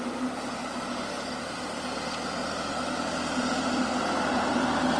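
Radio-controlled Smart car driving on a dirt track, its motor a faint steady hum over a hiss of noise. It grows louder toward the end as the car comes closer.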